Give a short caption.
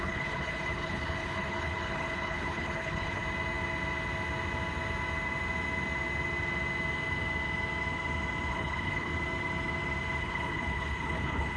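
UH-60 Black Hawk helicopter in flight heard from inside the cabin: its twin turboshaft engines give a steady high-pitched whine, with a few lower steady tones, over a heavy low rotor and engine rumble. The sound holds even throughout.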